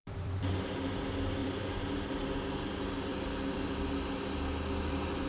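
Electric motor of a quarter-scale model streetcar humming steadily, a low drone with a whine of several steady tones. The sound cuts out for an instant near the start and comes back louder just under half a second in.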